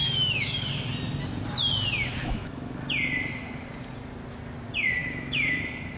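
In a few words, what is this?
animal call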